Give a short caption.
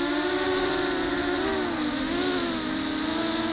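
Brushless motors and propellers of a TenTech Thug 250 FPV quadcopter, recorded by its onboard camera, whining steadily.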